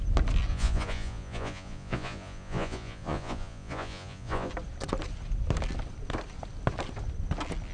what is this
Sound effects > Human sounds and actions
FEETHmn-Exterior worn sneakers on old, rickety, wooden boardwalk over marshland, walking pace QCF Gulf Shores Alabama Zoom F3 with Rode NTG2
worn sneakers on old, rickety, wooden boardwalk over marshland, walking pace